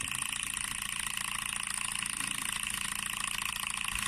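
Small single-piston Stirling engine running steadily, its piston and crank making a rapid, even clatter; it is running freely after a clean.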